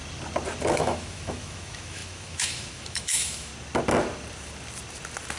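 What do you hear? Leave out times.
Handling noise from a Glock 43 pistol: a handful of sharp clacks and rattles as it is handled and set down on a plastic barrel.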